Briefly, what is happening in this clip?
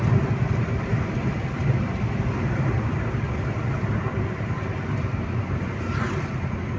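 Steady engine and road rumble of a car heard from inside the cabin while driving.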